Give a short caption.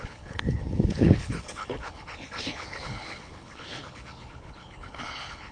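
An 8-month-old Bernese mountain dog panting with its mouth open.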